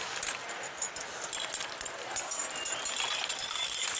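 Metal horse bit with chains, a chain mouthpiece and its curb chain, jingling and clinking irregularly as it is picked up and handled, busier in the second half.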